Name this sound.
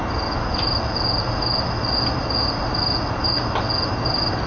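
power button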